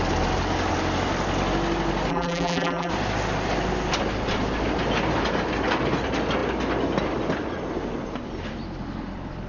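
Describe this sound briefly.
Small narrow-gauge diesel locomotive's engine running as it moves slowly along.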